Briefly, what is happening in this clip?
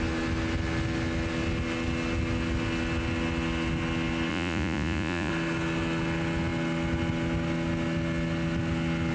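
Outboard motor of a small open boat running at a steady cruising speed, heard from aboard the boat: a constant drone whose pitch holds level throughout.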